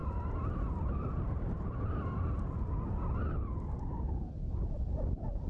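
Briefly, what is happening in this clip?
Wind rumbling heavily on the microphone.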